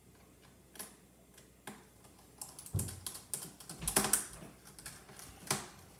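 Small Phillips screwdriver and tiny screws clicking and tapping against a Chromebook's plastic bottom case as the screws are driven back in. Scattered light clicks at first, then busier and louder clicking from about halfway, with a few sharper knocks.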